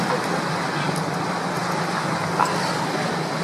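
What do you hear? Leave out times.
Steady low motor hum of a boat engine running, over a continuous wash of water.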